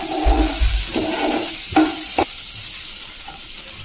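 Finely chopped onion frying in butter in a nonstick pan on a medium flame, sizzling steadily. A wooden spatula scrapes through it during the first second, and there are two light knocks about two seconds in.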